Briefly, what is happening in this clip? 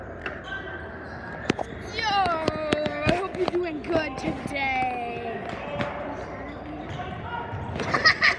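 Basketballs bouncing on a gym floor in irregular sharp thuds, with people talking nearby.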